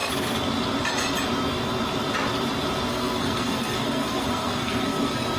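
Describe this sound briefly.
A pot of meat and vegetables in broth simmering steadily on the stove.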